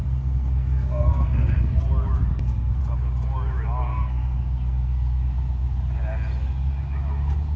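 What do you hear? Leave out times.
Steady low hum of an idling engine, with voices talking in the background.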